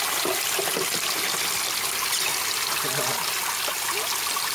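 Water trickling and splashing steadily in a plastic toy water table, running down in streams from the upper tray into the basin. A few light plastic knocks come in the first second.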